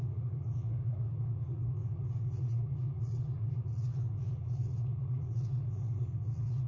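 Scissors snipping through a thick braid of hair in a run of short, crisp cuts, about one or two a second, over a loud steady low hum.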